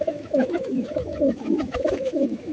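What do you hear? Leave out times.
A flock of domestic pigeons cooing, many short low coos overlapping without pause.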